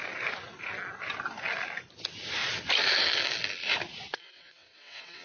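Rustling, scraping handling noise from a baitcasting reel and rod held close to the microphone, with a few clicks and one sharp knock about three seconds in. It cuts off suddenly after about four and a half seconds.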